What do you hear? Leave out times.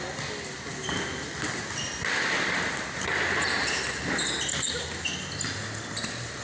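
Basketball game: a ball bouncing and thudding on a hard court.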